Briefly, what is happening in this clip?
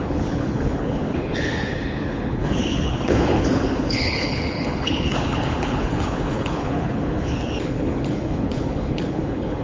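Table tennis ball being struck back and forth in a rally: irregular clicks of the plastic ball off the bats and table, many with a short high ringing ping, over the steady background noise of a sports hall. A few single knocks stand out louder.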